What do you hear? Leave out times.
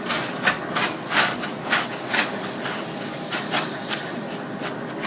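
Soft crackling and rustling of dry panko breadcrumbs as an egg-dipped oyster is pushed and pressed into them with wooden chopsticks and fingertips.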